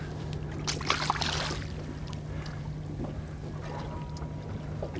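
A boat's motor idling with a low, steady hum, with a few faint clicks and knocks about a second in.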